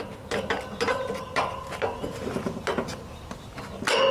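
Plastic emblem cap being twisted on the wire fan grille of a Trane condenser unit: an irregular run of sharp clicks, each leaving a short metallic ring from the grille, with one louder click and ring near the end.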